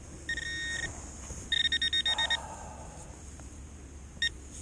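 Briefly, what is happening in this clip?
Handheld pinpointer beeping as it locates a metal target in the dug soil.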